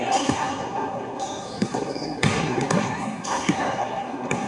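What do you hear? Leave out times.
Basketball bouncing on a hardwood gym floor: separate sharp knocks that ring in the large hall.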